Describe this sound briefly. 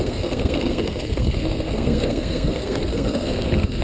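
Mountain bike riding fast down a dirt trail: a constant low rumble of tyres over rough ground, with the bike rattling and clattering and wind buffeting the microphone.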